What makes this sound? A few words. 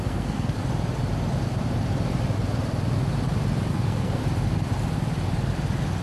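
ambient noise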